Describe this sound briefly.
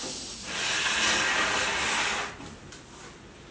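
A rattlesnake rattling.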